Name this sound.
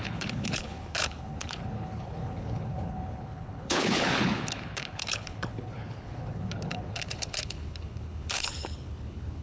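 rifle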